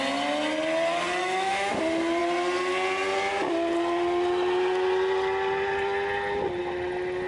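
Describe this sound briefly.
BMW S1000RR sportbike's inline-four held at high revs on the line, dipping as it launches.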